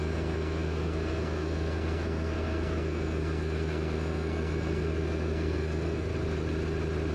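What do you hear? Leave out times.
John Deere 1025R compact tractor's three-cylinder diesel engine running at a steady speed while powering a front-mounted 47-inch snowblower.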